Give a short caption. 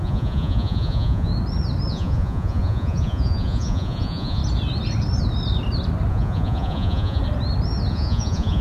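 Small birds chirping in many short, quick calls all through, over a steady low background rumble.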